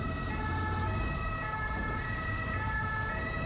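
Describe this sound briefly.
French SAMU ambulance's two-tone siren, alternating steadily between a high and a low note. Beneath it is the low running of a Honda VFR800's V4 engine and the rumble of surrounding traffic, echoing inside a road tunnel.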